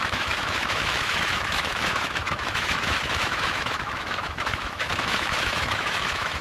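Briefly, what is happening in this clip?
Motorcycle on the move: a steady rushing noise, strongest in the upper middle, over a low rumble, with no clear engine note standing out.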